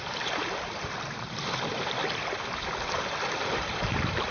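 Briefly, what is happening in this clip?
Water splashing and sloshing around a wooden sea kayak and its paddle as the kayaker rolls it over and back up, with a few short sharp clicks.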